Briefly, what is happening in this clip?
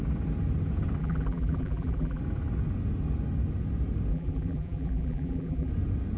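Airbus A380 cabin noise through takeoff and initial climb: a steady low rumble of the engines at reduced takeoff thrust and the rushing air, with a faint steady tone above it, easing slightly in level as the climb goes on.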